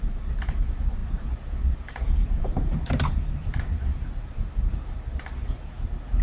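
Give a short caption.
Computer mouse and keyboard clicks: about a dozen short, sharp clicks spaced irregularly, over a low hum.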